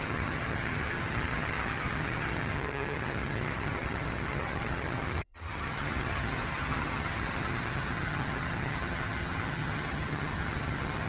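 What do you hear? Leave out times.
Heavy rain on a moving car's roof and windscreen, mixed with wet tyre hiss from the road, heard from inside the cabin as a steady loud wash.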